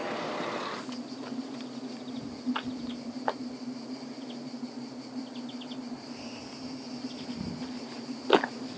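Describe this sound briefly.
Steady insect buzz outdoors, with scattered light clicks and crunches of footsteps on dry dirt and pine needles.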